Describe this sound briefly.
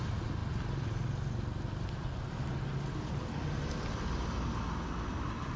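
Road traffic running past, a steady low rumble of vehicle engines and tyres.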